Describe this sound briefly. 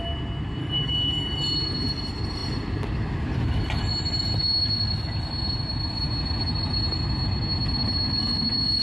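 Steel wheels of two coupled 1949 St. Louis Car streamliner trolleys squealing against the rails in high steady tones as they round a tight curve.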